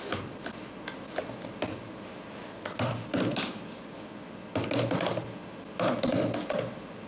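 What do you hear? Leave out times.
Computer keyboard typing in short bursts of keystrokes with pauses between, as shell commands are typed into a terminal.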